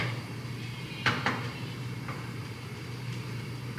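A few sharp metallic clinks and knocks as small metal pots are handled on a gas stovetop, two of them close together a little after a second in, over a steady low hum.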